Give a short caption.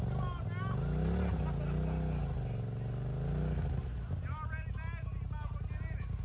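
Side-by-side UTV engine running and revving up and down in several slow swells while the machine sits stuck deep in mud, with voices over it.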